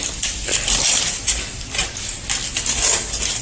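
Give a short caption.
Scissors snipping through thin aluminium foil, the foil crinkling as it is cut: a run of irregular crisp snips and crackles.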